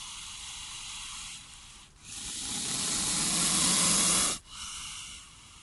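Indian cobra hissing: air forced from its lungs out through its nostrils in three breaths, the loudest lasting about two seconds from about two seconds in. It is a warning hiss meant to announce the cobra and frighten off threats.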